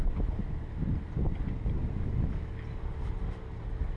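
Wind buffeting the microphone: an uneven low rumble that rises and falls in quick gusts, over a faint steady hum.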